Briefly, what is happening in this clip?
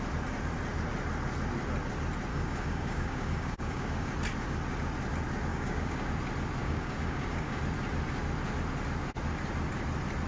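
British Rail Class 47 diesel locomotive, Sulzer twelve-cylinder engine running as it moves slowly along a tight run-round loop.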